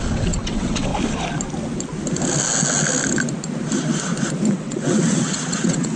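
Fishing reel being cranked: a light mechanical whir with scattered clicks, loudest for under a second about two and a half seconds in.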